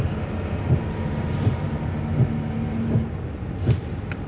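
A car driving: low engine and road rumble, with a few light knocks from bumps.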